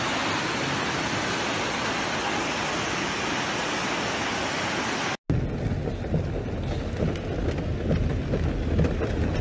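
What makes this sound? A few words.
floodwater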